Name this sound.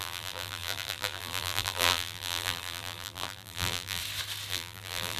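bubble wrap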